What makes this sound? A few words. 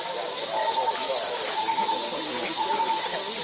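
bird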